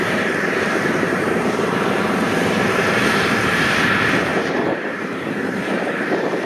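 WD102PRO rice combine harvester running steadily while cutting and threshing standing rice: a continuous mechanical drone of engine and threshing gear, a little softer from about five seconds in.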